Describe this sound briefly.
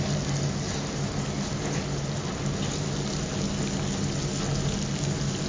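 Batter-coated whole Indian mackerel frying in hot oil in a non-stick pan on a low gas flame: a steady sizzle with fine crackling, over a steady low hum.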